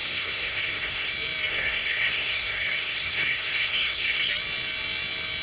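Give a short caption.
Small benchtop wood lathe running with a steady high whine while a turning tool cuts a spinning cedar handle.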